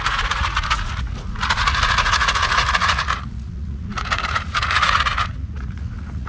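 Close scraping, rubbing noise in three bursts of one to two seconds each, over a steady low rumble.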